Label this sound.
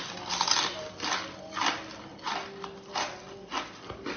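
cutlery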